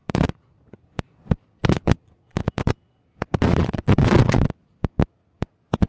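Microphone noise: irregular crackles and pops, some single clicks and some half-second bursts, with dead silence cutting in between. It is the disturbing sound coming through the mic that students complained of.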